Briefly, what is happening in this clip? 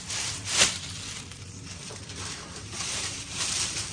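Thin plastic produce bag crinkling and rustling as it is handled and filled.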